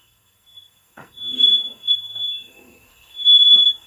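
Chalk being drawn in an arc across a chalkboard, scraping and giving a thin high-pitched squeal in two strokes, the second and louder one about three seconds in.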